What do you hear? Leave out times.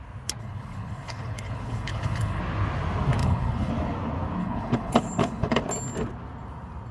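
Red cordless ratchet on a deep 10 mm socket backing out the EGR valve's bolts.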